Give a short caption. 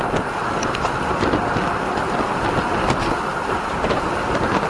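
Heavy wind noise on the microphone of a camera moving at bicycle-racing speed, steady and loud, with a few sharp clicks scattered through it.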